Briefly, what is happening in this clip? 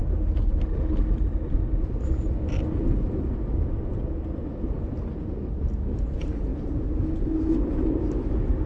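Electric kick scooter ride: steady wind and road rumble on the mounted camera's microphone.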